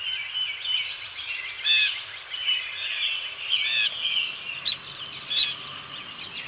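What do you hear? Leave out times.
Small wild birds chirping and calling.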